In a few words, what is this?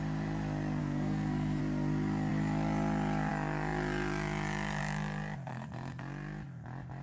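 ATV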